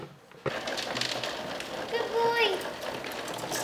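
Steady rush of water in a turtle tank, starting suddenly about half a second in, with a short child's vocal sound about two seconds in.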